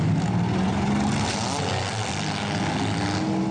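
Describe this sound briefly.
Engines of several compact demolition-derby cars revving up and down over and over, their pitches rising and falling and overlapping as the cars accelerate and back up into one another.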